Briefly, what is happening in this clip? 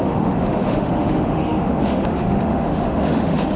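Steady low background rumble with scattered faint, irregular clicks and ticks.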